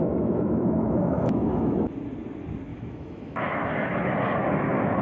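Display jet aircraft flying past with a loud, steady roar. The roar drops off abruptly about one and a half seconds in and cuts back in just as suddenly about a second and a half later.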